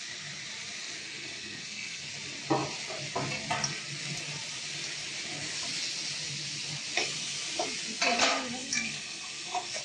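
Chopped vegetables and potatoes frying in oil in a metal kadai with a steady sizzle. In a few short bouts, a metal spatula scrapes and knocks against the pan as the vegetables are stirred.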